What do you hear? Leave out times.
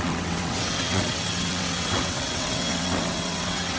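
Thermoforming line machinery running on a plastics plant floor: a steady low hum.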